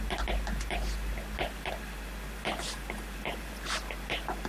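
Stylus tapping and scratching on a tablet screen as letters are handwritten: faint, irregular clicks, a few a second.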